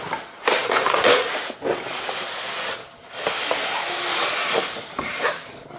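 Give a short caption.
Cardboard box and packing being handled as a toy train locomotive is unpacked.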